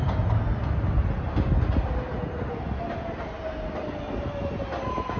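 An R188 subway train approaching along an elevated steel structure: a low rumble of wheels on the rails with scattered clicks, and a whine that slowly falls in pitch. A steady high tone comes in near the end.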